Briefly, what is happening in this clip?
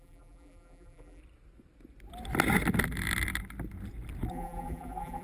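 Muffled underwater noise picked up through a speargun-mounted camera's waterproof housing: several surges of rushing water and knocking as the gun is moved about.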